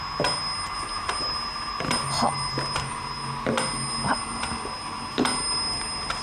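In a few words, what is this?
metronome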